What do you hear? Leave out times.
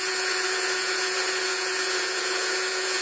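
Cordless drill running steadily, spinning a brass 4 mm HXT bullet connector while a flat file rasps against it to take off its ridge.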